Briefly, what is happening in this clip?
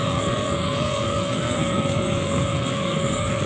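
Steady drone of a distant motor with wind rumbling on the microphone, and a few faint clicks.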